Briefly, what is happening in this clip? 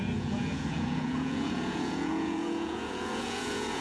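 A pack of street stock race cars running around a short oval track, their engines' pitch rising and falling several times as the group comes around.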